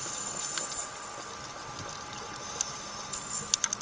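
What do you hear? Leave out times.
Scuba diver's regulator breathing underwater.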